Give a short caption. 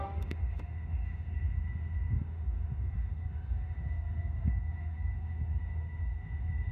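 An approaching Metrolink train's locomotive horn sounding a series of multi-note chord blasts, mostly long with a few short ones, in groups, with a low rumble underneath.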